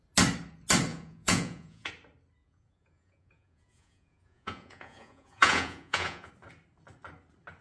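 Hammer striking a short piece of rebar on a steel anvil to straighten a slight bend in it: four ringing blows in the first two seconds, then, after a pause, a second run of blows, two loud ones followed by lighter taps.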